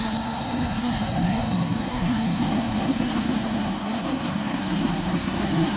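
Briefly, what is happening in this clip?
Turbine helicopter starting up.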